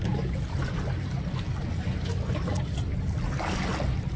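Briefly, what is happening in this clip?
Seawater lapping and sloshing against the rocks of a breakwater, in uneven surges, over a steady low rumble.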